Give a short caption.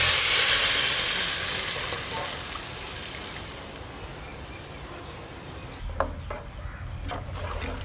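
Tamarind water, mixed with chilli powder and salt, hits the hot oil and fried onions and tomatoes in an aluminium pot and sizzles loudly.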